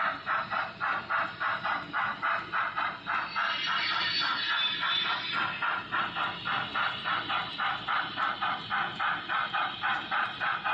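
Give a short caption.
Model train running along the track.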